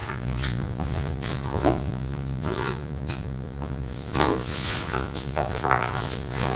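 Irregular light knocks, clicks and clatter of household objects being handled and set down on a kitchen counter, several louder knocks spread through the middle of the stretch.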